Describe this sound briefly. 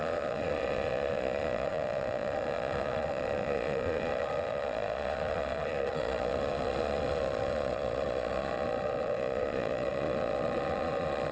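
Yamaha Super Ténéré adventure motorcycle riding on a gravel road.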